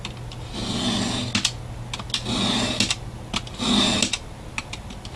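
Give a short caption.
Snap-off utility knife blade drawn again and again along a metal ruler, cutting through thick grey chipboard.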